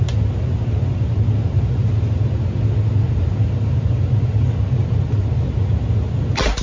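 A single sharp shot from a CO2-powered .68-calibre Byrna SD launcher about six and a half seconds in, firing a solid glass-breaking round. A steady low hum runs underneath.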